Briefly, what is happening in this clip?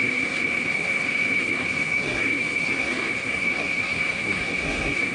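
Hamilton Beach food processor running continuously, its blade chopping shredded coconut fine, with a steady high-pitched motor whine over the churning of the coconut in the bowl.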